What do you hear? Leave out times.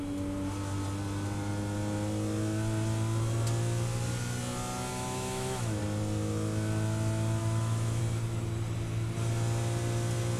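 Porsche Cayman 981's naturally aspirated flat-six, heard from inside the race car's cabin, revving up hard under full acceleration.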